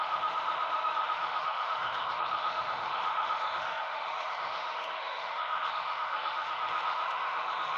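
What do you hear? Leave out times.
HO-scale model diesel locomotive running along the track with tank cars in tow: a steady mid-pitched mechanical hum with a fast, fine ripple.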